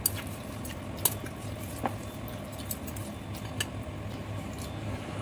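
Eating sounds: scattered light clicks of chopsticks against a bowl as noodles are stirred and lifted, over a steady low hum.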